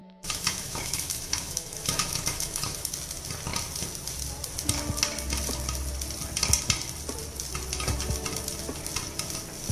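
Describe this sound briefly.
Popcorn kernels popping inside a covered aluminium pressure cooker with its whistle and sealing ring taken out: many sharp, irregular pops over a steady sizzle of hot oil.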